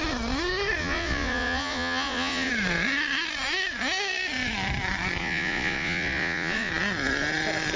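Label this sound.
RC car engine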